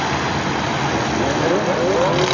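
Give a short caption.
Loud Lamborghini Gallardo V10 engine running.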